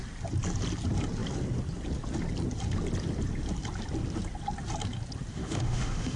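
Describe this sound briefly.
Wind buffeting the microphone, with water sloshing against the hull of a small outrigger boat on choppy sea, and a few short knocks.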